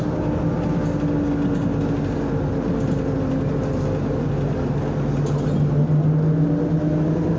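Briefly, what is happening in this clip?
Inside a ZiU-682V trolleybus under way: the DC traction motor whines, its pitch rising and falling with the trolleybus's speed, over a steady rumble of road noise with a few sharp clicks and rattles.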